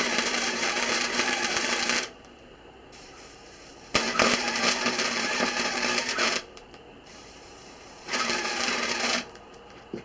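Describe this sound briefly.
Small wire-feed welder's arc crackling as it welds steel horse-panel wire into a cage.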